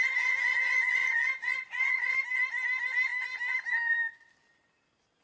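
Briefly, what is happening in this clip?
Bird-of-paradise calling.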